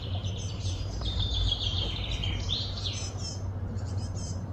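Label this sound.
bird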